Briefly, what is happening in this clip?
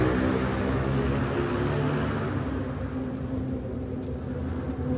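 Several motorcycles running along the road below.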